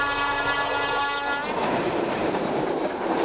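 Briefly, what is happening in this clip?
ČD class 742 diesel-electric locomotive nearing a level crossing.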